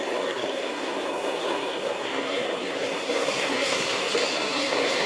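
Jet aircraft flying overhead: a steady engine rush with a thin high whine, edging up in pitch and getting a little louder toward the end.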